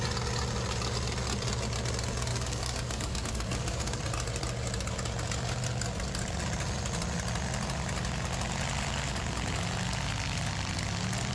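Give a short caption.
A vehicle engine running, mostly steady.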